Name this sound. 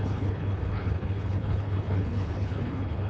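room hum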